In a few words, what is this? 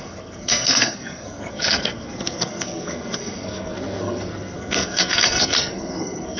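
chainsaw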